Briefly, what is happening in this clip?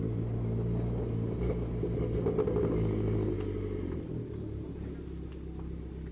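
Fiat Punto's engine pulling under load up a steep climb, heard from a camera mounted on the outside of the car.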